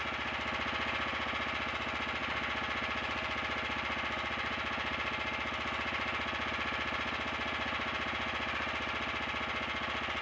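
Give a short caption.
Small engine of a motorized fishing boat running steadily, a fast, even chugging that holds at one speed throughout.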